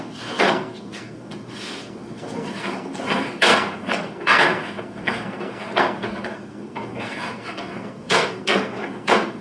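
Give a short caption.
Metal parts of a Shopsmith floating table and its support tubes clanking and knocking as they are handled and fitted onto the machine: a string of irregular sharp knocks with a short scrape.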